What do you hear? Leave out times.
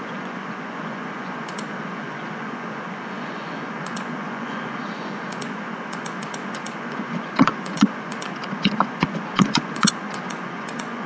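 Computer mouse and keyboard clicks.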